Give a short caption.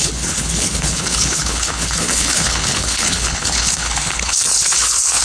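Battered brook trout frying in hot oil in a cast-iron skillet.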